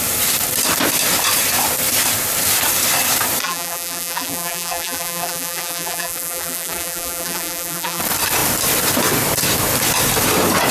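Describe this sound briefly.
Bread crusts frying in a nonstick frying pan, sizzling, with many quick clatters and scrapes as a spatula stirs and tosses them against the pan.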